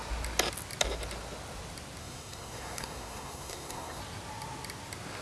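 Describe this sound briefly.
Small puppy licking and nibbling, giving a few faint sharp mouth clicks.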